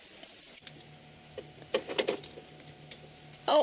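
Game-drive vehicle's engine idling steadily from about a second in, with a few sharp clicks and rattles. A brief louder sound like a voice comes just before the end.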